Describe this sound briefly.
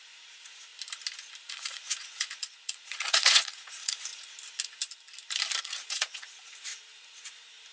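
Handling and reassembly of a Ryobi leaf blower's plastic housing: scattered clicks, knocks and clatter of the plastic parts, screws and tools on the bench.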